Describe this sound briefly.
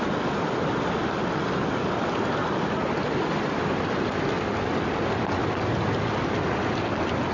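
A river rushing over rocks in a steady, unbroken wash of water noise.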